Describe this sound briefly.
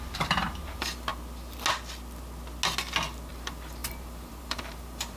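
Kitchen utensils clinking and knocking against glass and ceramic bowls while salad ingredients are added and mixed. The sharp clinks are scattered.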